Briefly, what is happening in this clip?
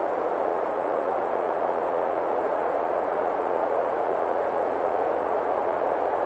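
An ST44 diesel locomotive with its 14D40 two-stroke V12 runs in the distance as a steady rumble that slowly grows louder, with crickets chirping.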